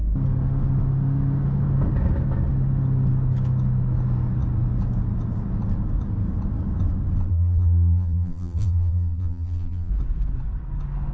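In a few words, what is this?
car engine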